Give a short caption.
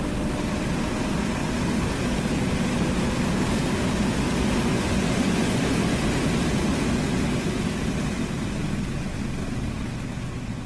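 In-cabin sound of a 2022 VW Golf R's turbocharged 2.0-litre four-cylinder on track.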